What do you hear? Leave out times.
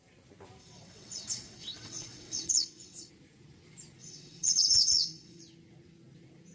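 Caged mantenan gunung songbird calling.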